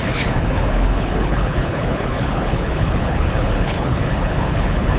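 Steady low rumbling background noise with no distinct events, with a faint brief hiss near the start and again near the end.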